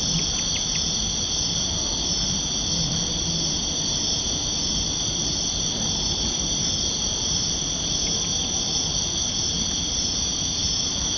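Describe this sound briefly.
Crickets trilling steadily in a high-pitched, fast-pulsing, unbroken chorus.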